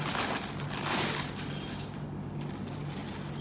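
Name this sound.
plastic bag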